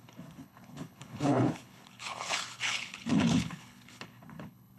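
A live blue crab being cleaned by hand: two short, rough noises about a second and a half and three and a half seconds in, with softer handling noises between, over a low steady hum.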